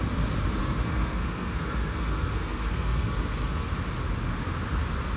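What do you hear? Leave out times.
An electric multiple-unit passenger train rolling slowly along a station platform as it brakes to a stop. Its wheels and running gear make a steady rumble with no sudden knocks.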